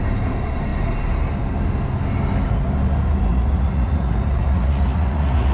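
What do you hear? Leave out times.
Cab noise of a Class 59 diesel locomotive on the move: its EMD two-stroke V16 engine runs steadily under a low hum, mixed with wheel and rail noise.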